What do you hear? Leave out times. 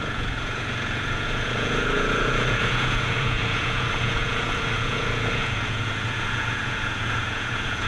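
Husqvarna 701 Enduro's single-cylinder engine running at low, steady speed on a loose gravel track, with a few knocks along the way.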